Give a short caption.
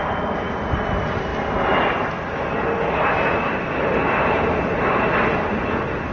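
Boeing 747-400's four Rolls-Royce RB211 turbofans passing low overhead on landing approach.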